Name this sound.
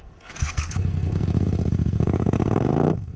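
motorcycle engine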